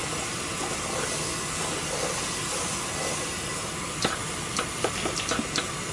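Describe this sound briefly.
Noodles boiling in a wide pan of water, a steady hiss.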